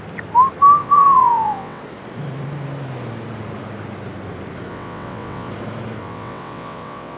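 A person whistles three notes: two short ones, then a longer note that slides down in pitch. A steady wash of surf runs underneath.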